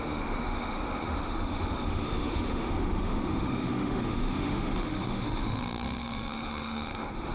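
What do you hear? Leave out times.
Four-stroke racing kart engine heard up close from onboard, running hard with its revs climbing along the straights and falling back into the corners.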